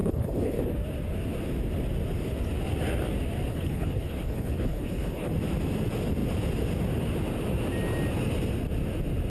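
Steady rumble of wind buffeting the microphone as a paraglider flies, the airflow of flight.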